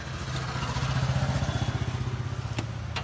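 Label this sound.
truck engine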